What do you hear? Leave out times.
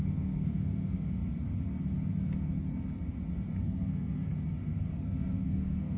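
Jet airliner engines heard from inside the passenger cabin while climbing after takeoff: a steady, loud low drone with faint steady tones above it.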